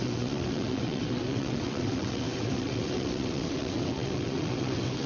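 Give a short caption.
Alco diesel locomotive No. 75's engine running steadily close by, heard from an open passenger car. A steady rush of running noise lies under it as the train rolls along.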